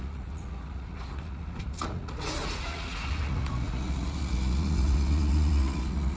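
Mack MR garbage truck's diesel engine idling, with a single knock about one and a half seconds in. About halfway through the engine revs up and gets louder as the truck pulls away.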